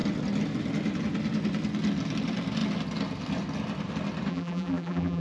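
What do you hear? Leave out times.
Stock car engines running in a steady low rumble.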